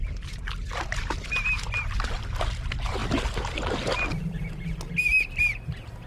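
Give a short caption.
Flock of drake American wigeon whistling.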